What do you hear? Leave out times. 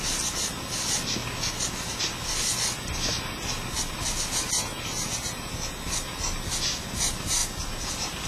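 Felt-tip marker writing on paper: a run of short, irregular strokes over a steady background hum.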